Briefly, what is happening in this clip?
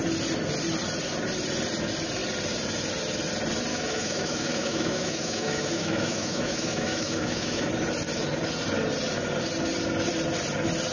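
A motor runs steadily throughout, an even hum under a high hiss.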